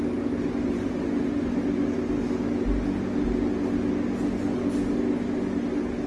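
Steady machine hum made of several held low tones, like a room air conditioner or fan running, with faint chewing sounds over it.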